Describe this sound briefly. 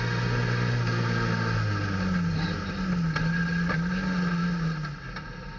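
Datsun 510 race car's four-cylinder engine heard from inside the cockpit, revving hard at full throttle and upshifting down a straight.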